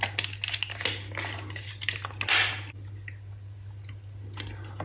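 The white plastic housing of a Soma Smart Shades 3 motor is handled as its front cover is fitted. There is a run of small plastic clicks and knocks, then one loud sharp click about two and a half seconds in, and softer rubbing near the end, over a faint steady low hum.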